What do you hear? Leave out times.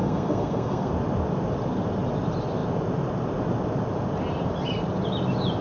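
Small songbirds chirping and twittering in short high phrases, in two spells.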